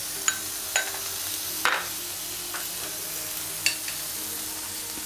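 Hot moong dal filling sizzling faintly in a nonstick pan just taken off the flame, a steady hiss broken by a handful of sharp pops and ticks, the loudest about one and a half seconds in.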